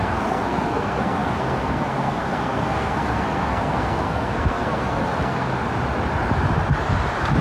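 Distant jet airliner engines on the runway after landing: a steady rushing roar. A few short wind thumps hit the microphone in the last seconds.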